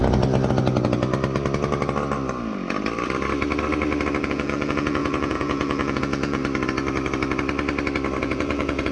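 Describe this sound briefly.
Petrol brushcutter (strimmer) engine running steadily.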